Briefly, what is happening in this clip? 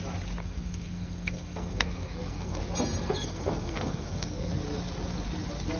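Steaks topped with garlic butter sizzling steadily on a gas grill's grates, with a few sharp clicks of metal tongs against the grate as the steaks are flipped.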